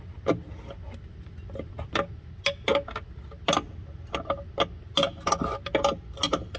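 Ratcheting wrench clicking in short, irregular runs of sharp metallic ticks as it snugs a brass air-line fitting into the top of an air suspension strut.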